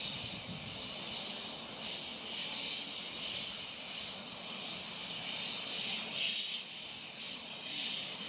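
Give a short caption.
Narrow-gauge Hunslet saddle-tank steam locomotive 'Irish Mail' with its cylinder drain cocks open, moving slowly.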